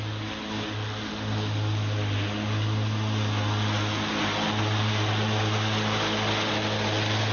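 Cub Cadet LT42e lithium-ion electric lawn tractor mowing tall grass: its electric motors and spinning cutting-deck blades give a steady low hum over a rushing noise.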